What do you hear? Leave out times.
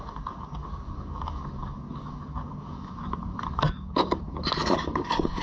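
Footsteps and scuffs on a hard floor.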